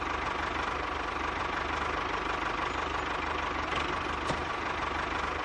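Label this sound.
electric motor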